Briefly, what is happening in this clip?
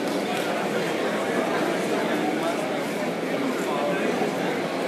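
Indistinct crowd chatter and voices echoing in a large hall, a steady din throughout.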